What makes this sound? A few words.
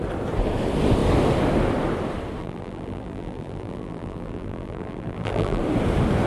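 ocean waves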